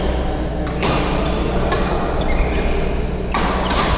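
Badminton rackets striking a shuttlecock in a doubles rally: three sharp hits about a second or so apart, each ringing briefly in the large hall.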